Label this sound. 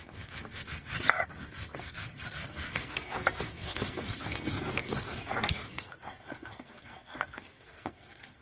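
grinding stone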